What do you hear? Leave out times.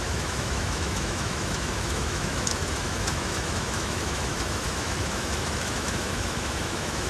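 Steady rain falling on a city street and buildings during a thunderstorm.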